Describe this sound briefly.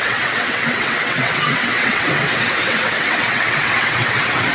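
Lionel O-gauge model trains running on three-rail track: a steady rolling rumble of wheels and motors with a hiss.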